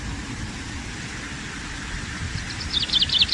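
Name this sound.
bird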